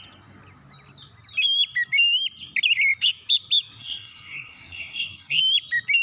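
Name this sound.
magpie-robin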